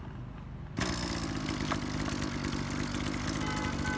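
Zenoah (Komatsu) BKZ3050 30cc two-stroke brush-cutter engine, just started, idling and then throttled up about a second in to a loud, steady high speed that it holds.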